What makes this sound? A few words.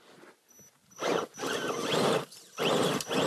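RC car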